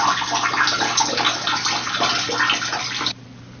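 Water running in a steady rushing stream, cutting off abruptly about three seconds in.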